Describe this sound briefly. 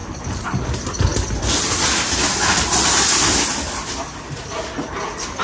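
A young Kangal dog's sounds.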